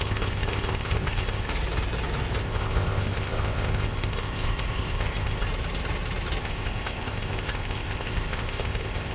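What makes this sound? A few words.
truck engine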